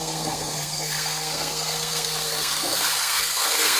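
Lima OO gauge Class 117 DMU model's electric motor running with a steady hum, wheels rattling on the track, growing slowly louder as the model approaches.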